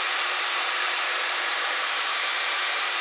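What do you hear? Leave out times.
Metal lathe running steadily with its large faceplate spinning, taking a light boring cut in a steel gear blank.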